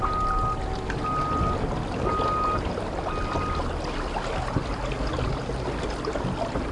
Vilkija, Lithuania, at a ferry